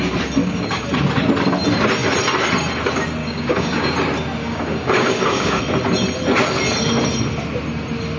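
Hydraulic excavator running under load while its bucket scrapes, knocks and grinds against old concrete, with irregular metallic screeches and clanks.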